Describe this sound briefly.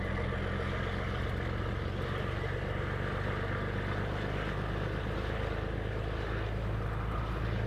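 Volvo FH16 520's 16-litre straight-six with an open exhaust pipe, heard from inside the cab.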